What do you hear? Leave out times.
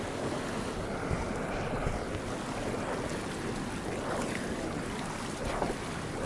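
Shallow rocky stream rushing steadily over boulders.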